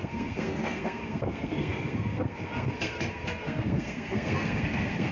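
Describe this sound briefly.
Moving passenger train heard from inside the carriage: wheels clattering in irregular knocks over a continuous running rumble, with a faint steady hum.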